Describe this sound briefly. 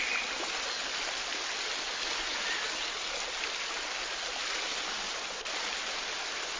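Forest river flowing with a steady rushing. Short bird chirps come through a few times.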